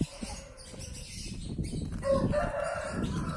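Domestic fowl calling, with one long held call in the second half over a noisy rustle.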